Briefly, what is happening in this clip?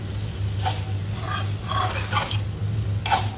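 A steel spatula stirring and scraping cauliflower fry around an aluminium kadai, with irregular scrapes and clinks against the pan over a light sizzle. A steady low hum runs underneath.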